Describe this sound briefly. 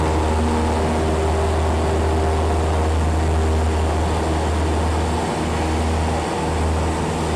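Cessna 172's engine and propeller heard inside the cabin.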